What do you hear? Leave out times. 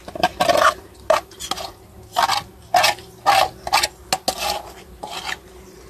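Metal spoon scraping and clinking against a metal pan as a thick sauce is spooned out over chicken in a pot.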